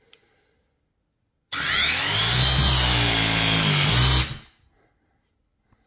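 Milwaukee M18 Force Logic ProPress tool with a Ridgid V1 ring actuator pressing a copper fitting: a light click, then about a second later the motor runs for roughly three seconds, its pitch sagging and recovering under load, and stops abruptly. A full press cycle, quick, that leaves the fitting pressed.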